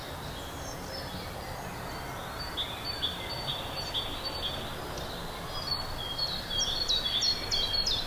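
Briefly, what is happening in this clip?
A songbird singing in a spring forest.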